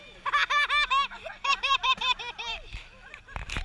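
High-pitched laughter in quick repeated bursts, two bouts of about a second each, followed near the end by a brief low rumble.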